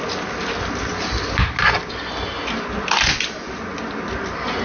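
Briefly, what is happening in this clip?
Poultry shears snipping and crunching through turkey breast bone.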